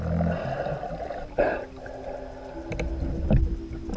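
Muffled underwater sound picked up by a camera in a waterproof housing: a churning wash of water for about two seconds, then after an abrupt change, steady low tones with two dull knocks near the end.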